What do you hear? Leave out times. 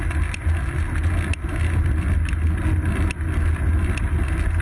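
Steady low wind buffeting and road vibration picked up by a seat-post-mounted GoPro Hero 2 on a moving bicycle, with a few small knocks from bumps in the pavement.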